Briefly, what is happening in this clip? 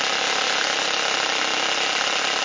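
Home-built water-cooled twin-cylinder four-stroke model engine, made from two Saito 91s, running steadily just after starting.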